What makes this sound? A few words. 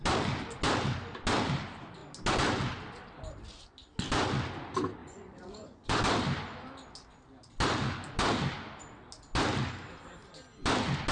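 pistol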